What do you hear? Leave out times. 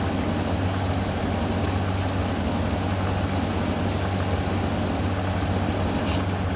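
A Hoover tumble dryer and a Samsung washing machine running side by side: a steady machine drone with a strong low hum, from the dryer's motor and fan and the turning drums. The Samsung is into its rinse after the main wash, while the Hoover is still on its main dry.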